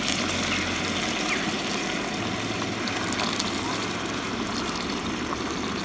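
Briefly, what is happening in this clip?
Oil sizzling in a frying pan on a camping-gas burner as sliced chilli fries.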